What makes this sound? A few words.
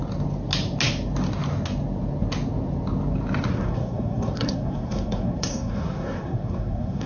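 toy figure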